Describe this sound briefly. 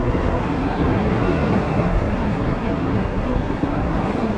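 Whitewater rapids rushing around a kayak, heard close up from the boat, a loud steady noise of churning water.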